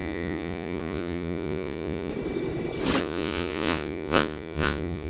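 Plastic shopping bags rustling and crinkling in short bursts as they are pushed into a fabric-lined travel bag, mostly in the second half, over a steady background hum.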